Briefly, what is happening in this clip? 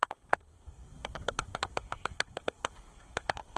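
Wind on the microphone.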